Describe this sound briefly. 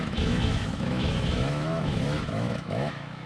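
Two-stroke dirt bike engine revving up and down in quick blips.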